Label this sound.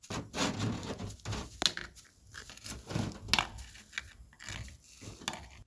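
tearing cloth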